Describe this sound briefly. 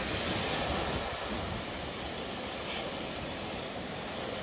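Sea surf breaking and washing onto the beach, a steady hiss of noise, with wind rumbling on the microphone.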